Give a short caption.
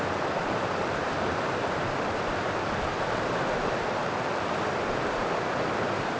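Steady rushing of a shallow river riffle running over rocks.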